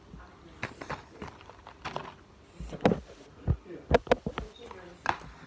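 About a dozen short clicks and taps at irregular spacing, from a phone being handled and tapped while a photo is taken.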